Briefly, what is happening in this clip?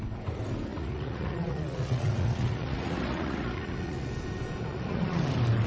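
Formation of piston-engined propeller warplanes droning overhead, with two fly-bys whose engine pitch falls as the planes pass.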